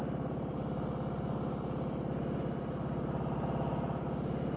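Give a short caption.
Harley-Davidson Road King Special's V-twin engine running steadily at cruising speed, heard over wind and road noise.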